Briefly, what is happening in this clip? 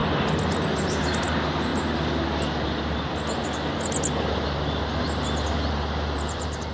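Meadow buntings calling: a long run of short, very high-pitched calls repeated many times, with a few quick falling notes among them, over a low steady hum.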